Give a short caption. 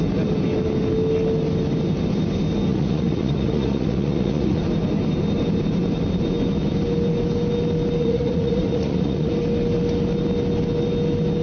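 Airliner cabin noise heard from a window seat over the wing.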